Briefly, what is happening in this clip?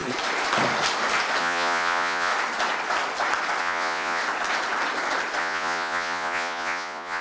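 Audience applauding.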